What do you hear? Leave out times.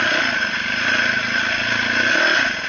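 Trail motorcycle engine being ridden over a rough dirt track, its revs rising and falling again and again as the throttle is worked.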